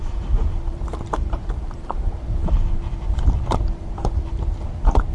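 A few sharp knocks and clicks, about three louder ones with the loudest near the end, over a steady low rumble.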